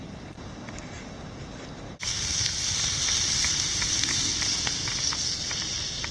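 Campfire of sticks crackling faintly. About one and a half seconds in, a frying pan with two patties takes over, sizzling loudly over the open fire with many small spitting pops.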